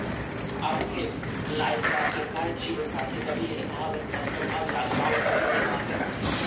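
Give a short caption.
A young child's wordless babbling and calls, coming and going, over the rattle of a plastic baby walker's wheels rolling on a concrete floor.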